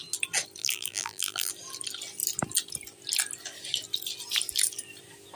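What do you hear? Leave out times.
Close-up eating sounds: irregular chewing and crunching of a meal of pakhala (water-soaked rice) with crisp fried prawns and papad, with a few louder crunches along the way.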